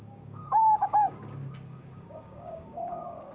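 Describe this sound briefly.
Zebra dove (perkutut) cooing: short staccato phrases of arched notes.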